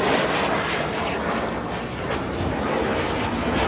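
An airplane's engine noise from an aircraft flying past at an air show, loud and steady with a slight dip about halfway.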